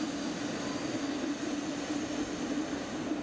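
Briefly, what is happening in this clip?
Rhaetian Railway electric train of red coaches rolling past on a curve, a steady rumble and rush of wheels on the metre-gauge rails.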